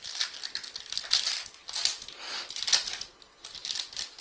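Foil wrapper of a 2015 Topps Platinum football card pack being torn open and peeled off by hand, crinkling in a string of short, irregular crackles.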